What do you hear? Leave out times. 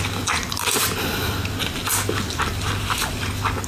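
Close-up eating sounds of spicy crab and rice.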